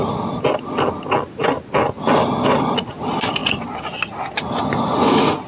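A small screw being turned with a precision screwdriver into a black plastic model part. It gives irregular crunching and creaking clicks as it bites into the plastic, with one sharp click about three seconds in.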